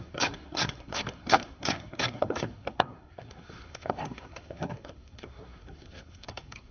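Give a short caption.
Hand tools working metal fasteners: a ratchet wrench clicking and light metal clinks as the bolt and clips holding a clutch hydraulic line are undone.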